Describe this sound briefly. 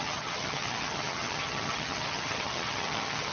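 Steady rush of running water: thin streams pouring off a mud bank into a muddy pool.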